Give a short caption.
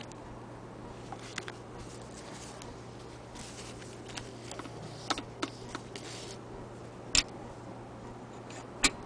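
Handling noises: irregular clicks and knocks with short rustles as the stitched fabric is moved about over the sewing machine.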